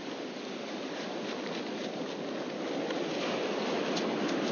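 Surf washing up the beach around the feet, a steady rushing hiss that slowly builds in level as a wave comes in, with a few faint ticks in the second half.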